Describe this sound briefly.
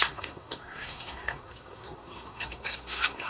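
A person chewing chicken flautas topped with shredded lettuce, heard close up: faint, scattered mouth clicks and soft crunches. The flautas have lost their crispness.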